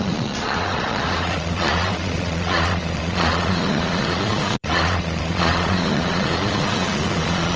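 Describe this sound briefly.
Truck engine running steadily.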